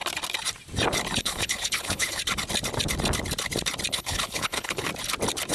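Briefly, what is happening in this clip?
Metal hand plane shaving along a wooden table leg: repeated rasping strokes of the blade cutting shavings.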